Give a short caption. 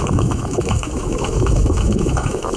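Underwater sound of small rocks rolling across the sea floor as the current and tide surge move them: a dense crackle of many tiny clicks over a low rumble.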